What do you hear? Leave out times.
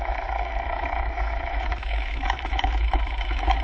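Mountain bike rolling fast down a loose stony dirt trail, heard from a handlebar-mounted camera: wind rumble and steady tyre noise.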